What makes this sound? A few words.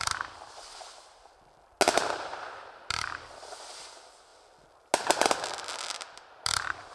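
fireworks cake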